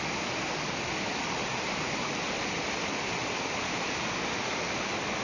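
Shallow rocky river rushing over boulders: a steady, unbroken sound of running water.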